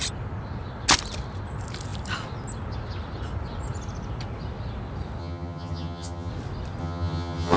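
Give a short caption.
Steady outdoor background with faint bird chirps, broken by a few short, sharp knocks.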